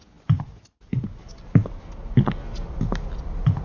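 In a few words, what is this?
footsteps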